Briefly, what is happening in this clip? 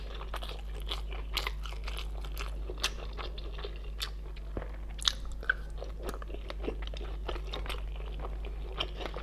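Close-miked chewing and wet mouth sounds of someone eating thin-skinned steamed buns (baozi) filled with chive, egg, glass noodles and wood ear mushroom, with frequent sharp, irregular clicks and smacks. A faint steady low hum runs underneath.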